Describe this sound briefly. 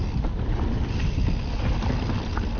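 Wind buffeting the microphone over the steady rumble of a downhill mountain bike's tyres running fast on a dirt trail, with frequent small rattles and knocks from the bike.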